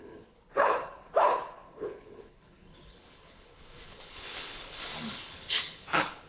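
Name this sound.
dog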